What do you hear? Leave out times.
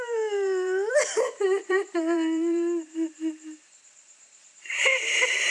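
A woman sobbing and wailing: long drawn-out cries whose pitch bends, breaking into short choked sobs.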